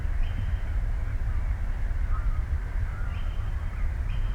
workum: suderseleane - the city, the country & me: birds, frogs, insects
birds of the nearby bird sanctuary, frogs, insects, me
the city, the county & me: june 12, 2014
Workum, The Netherlands